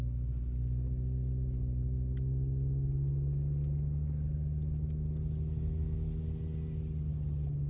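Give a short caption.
A car driving, heard from inside the cabin.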